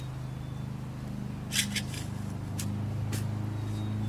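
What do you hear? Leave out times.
A garden hoe scraping and chopping into loose, tilled soil in a handful of separate strokes, over a steady low engine drone.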